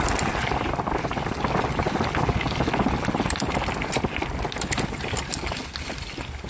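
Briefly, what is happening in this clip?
Bicycle tyres rolling on a gravel forest track.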